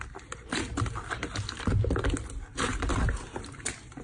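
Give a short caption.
Hands squeezing, pinching and kneading thick slime, giving dense, rapid crackling and popping clicks.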